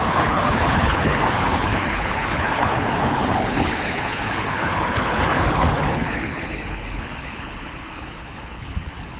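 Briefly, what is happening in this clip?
Road traffic on a wet road: several cars pass one after another, their tyres swishing as each one swells and fades.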